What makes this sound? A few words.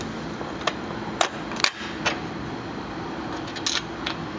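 bolts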